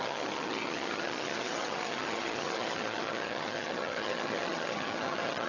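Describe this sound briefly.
A field of Thunder Stock dirt-track race cars running hard around the oval, many engines blending into one loud, steady sound.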